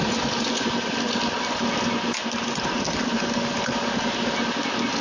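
A few sharp metallic clicks and clinks of a screwdriver and small carburetor parts being handled on a workbench, the loudest about two and a half seconds in, over a faint steady hum.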